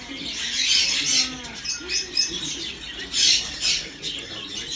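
Marmosets giving a run of short high-pitched chirps, about two a second, with a few thin squeaky whistles among them.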